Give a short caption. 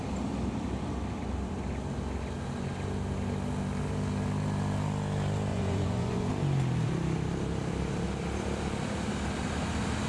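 Diesel engines of light trucks running under load as they climb a steep grade.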